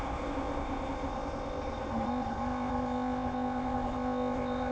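Hydraulic power unit's pump and motor running with a steady hum and whine, the pump under load as its flow passes over a crossport relief valve being screwed in to a 700 PSI setting. It gets slightly louder about two seconds in.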